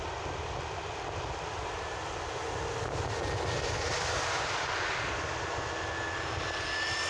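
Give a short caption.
Road and engine noise of a moving car heard from inside the cabin.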